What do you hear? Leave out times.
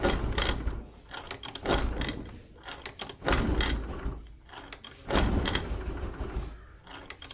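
Scooter being kick-started over and over.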